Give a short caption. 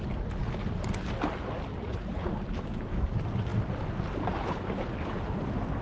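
Small fishing boat under way at sea, its motor running with a steady low rumble under wind buffeting the microphone, with water splashing against the hull now and then.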